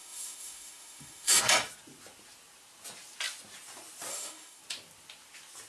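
Metal clanking and knocking as a portable generator is lowered on an overhead chain hoist and steadied onto a plywood work table: a loud double clank about a second in, then lighter scattered knocks and rattles.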